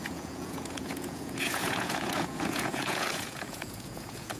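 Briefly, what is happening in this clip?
Rustling and scraping in a few short bursts.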